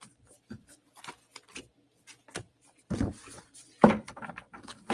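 Tarot cards being handled on a tabletop: a string of light clicks and taps, then several louder knocks in the second half.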